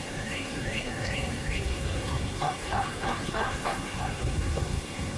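A wild turkey gobbler gobbles once, a rapid rattling call about halfway through. Before it come four quick rising whistles from a songbird.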